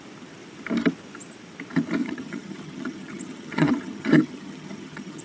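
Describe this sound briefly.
Blue jay pecking at food on a wooden platform feeder close to the microphone: a handful of irregular sharp knocks, some in pairs.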